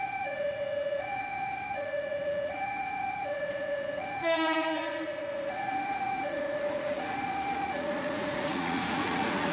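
Level-crossing warning alarm sounding a steady alternating two-tone ding-dong, changing tone about every three-quarters of a second, with a short train horn sound about four seconds in. From about seven seconds in, the noise of a passenger train rolling across the crossing builds up and drowns out the alarm.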